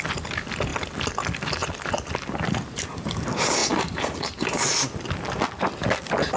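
Close-miked eating: wet, chewy mouth clicks as a mouthful of spicy yakisoba with thick glass noodles is chewed. Two longer, hissing slurps come about three and a half and four and a half seconds in as noodles are drawn into the mouth.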